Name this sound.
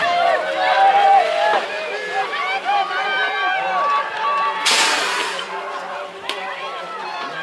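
starting gate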